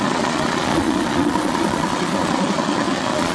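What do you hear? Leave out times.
Wood chipper's engine running steadily, a heavy mechanical drone.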